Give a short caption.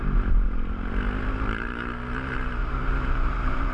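Motocross dirt bike engine heard through an on-board GoPro as the bike laps a dirt track.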